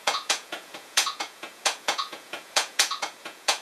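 Hickory 7A drumsticks playing a single stroke roll on a Drumeo P4 rubber practice pad: even alternating taps at about four a second, 16th notes at 65 bpm.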